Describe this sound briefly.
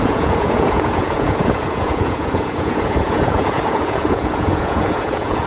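Wheels of a moving ICF passenger coach running on the rails: a steady rolling track noise with a few clickety-clack rail-joint knocks.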